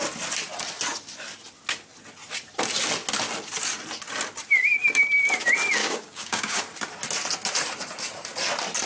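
Young puppies whining, with one thin high-pitched whine lasting about a second a little past halfway, over close rustling and scuffling noises.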